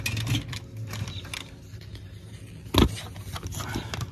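Steel bracket of a Brinly spring assist being worked into place on a Cub Cadet tractor's rear lift shaft: scattered small metal clicks and scrapes, with one louder knock about three seconds in, over a steady low hum.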